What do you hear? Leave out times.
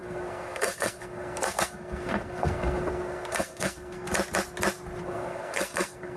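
Pneumatic nail gun firing nails into a wooden frame: sharp shots in irregular runs, often two or three in quick succession.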